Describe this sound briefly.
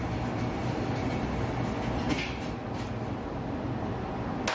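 A steady, loud rumble with a few sharp cracks.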